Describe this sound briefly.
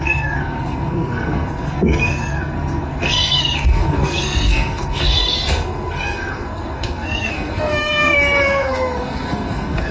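Kittens mewing over and over in short, high-pitched cries.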